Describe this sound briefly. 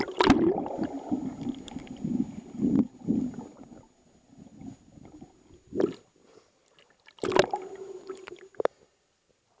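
Muffled water sloshing and gurgling around an action camera's waterproof housing while it is held underwater.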